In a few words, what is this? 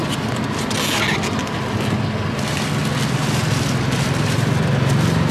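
plastic bag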